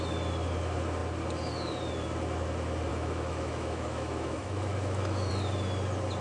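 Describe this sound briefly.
Steady low machine hum under a faint even hiss, with a few faint, short, high chirps falling in pitch, scattered through it.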